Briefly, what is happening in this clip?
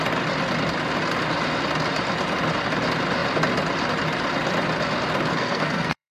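Sheldon EM-46-P precision lathe running with no load, its 3-jaw chuck spinning: a steady mechanical whir of motor, belts and headstock gears.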